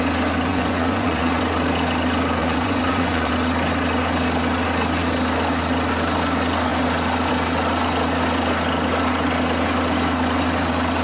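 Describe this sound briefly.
Borewell drilling rig running steadily under load: a heavy engine's loud, unbroken low hum with a regular pulsing beneath it.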